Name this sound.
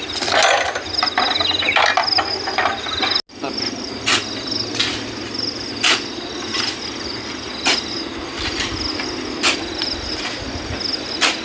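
shovel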